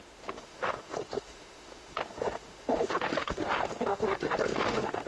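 Metal 3D-printer Z-axis rod rolling across a wooden tabletop, an irregular rattling rumble that grows denser and louder about two and a half seconds in. The rod is being rolled to check whether it is bent: a bent rod rolls unevenly and knocks on its high spots.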